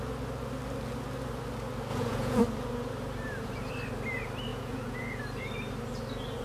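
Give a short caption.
Honeybees buzzing in a steady hum from an open hive as frames of comb covered in bees are lifted out.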